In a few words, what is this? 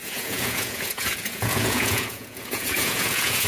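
toy cars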